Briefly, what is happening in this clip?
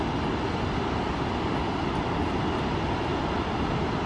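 Gullfoss, a large two-stage waterfall on the Hvítá river, pouring into its canyon: a loud, steady rush of falling water.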